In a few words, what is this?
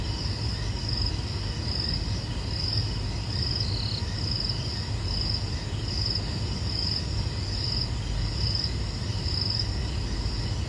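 cricket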